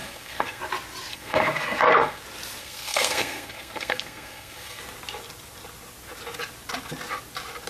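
Knocks and clatter of a wooden board and hand tools being moved about on a metal workbench, with the two loudest knocks about one and a half seconds in, then quieter scattered handling sounds.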